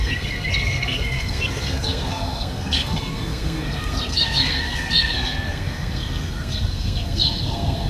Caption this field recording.
Central square of the small village of Wadley in the desert. During Morning 10am. Recorded by an ORTF setup Schoeps CCM4 on a Sound Devices MixPre6. Sound Ref: MX-190607-001